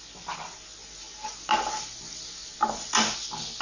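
Wooden spatula scraping and knocking against a nonstick pan as chopped onions and curry leaves are stirred, with a soft sizzle of frying underneath. The sharp strokes begin a little under two seconds in and come several times.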